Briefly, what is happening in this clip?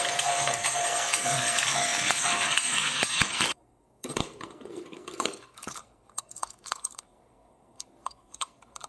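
Battery-powered Plarail toy trains running on plastic track.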